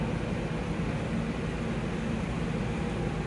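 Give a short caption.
Twelve-year-old belt-driven, air-cooled twin-cylinder reciprocating air compressor running with a steady hum.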